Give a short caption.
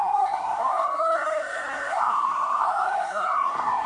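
Several emergency-vehicle sirens wail at once and out of step, each rising quickly and falling slowly, with a faster yelping siren running beneath them.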